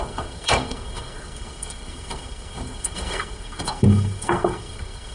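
Sharp plastic clicks and knocks of an RJ45 ethernet plug, its broken latch hook replaced by masking tape, being pushed into a computer's network port. The sharpest click comes about half a second in, a few fainter ticks follow, and two duller thumps come near the end.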